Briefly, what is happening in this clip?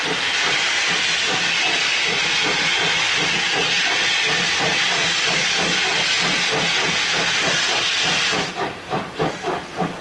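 Steam locomotive working hard as it pulls away: a loud steady hiss of steam escaping at the cylinders, over a fast rhythm of exhaust beats.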